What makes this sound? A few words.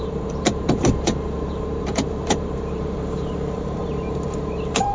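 car transmission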